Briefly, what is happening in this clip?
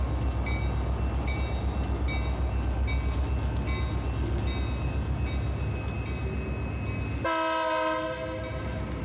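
Diesel freight locomotive working with a loud, deep engine rumble as it approaches.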